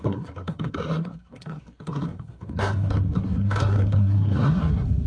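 Corrugated plastic waste pipe scraping and rubbing as it is fed down through a hole in the floor, in uneven strokes. About two and a half seconds in, a loud steady low rumble starts under the scraping as the pipe slides out below.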